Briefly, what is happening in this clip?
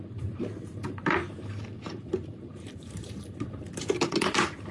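Kitchen clatter: a spoon and utensils clinking and knocking against a stainless steel pot as seasoning and chopped vegetables go in, in scattered single clicks with denser bursts of clatter.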